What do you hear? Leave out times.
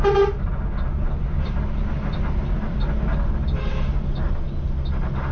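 Bus heard from inside its cab: the diesel engine's steady low drone.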